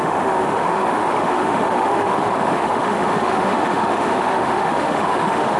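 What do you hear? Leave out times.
Steady engine and rotor noise inside a helicopter cabin.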